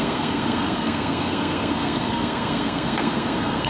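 Steady low background hum with two faint clicks near the end.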